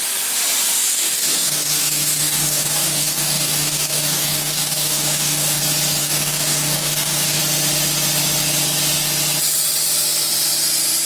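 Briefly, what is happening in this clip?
Plasma cutting torch on a CNC pipe cutting machine, hissing steadily as it cuts through a large-diameter steel pipe.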